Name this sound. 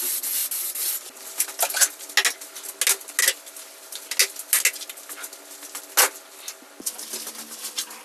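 veneer gluing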